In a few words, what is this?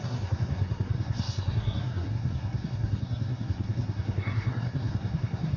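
cat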